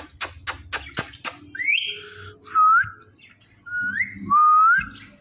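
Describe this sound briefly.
Caged Indian ring-necked parakeet giving a run of about ten short whistles, each sweeping sharply upward, mixed with harsher chatter. Rows of quick sharp clicks come in between.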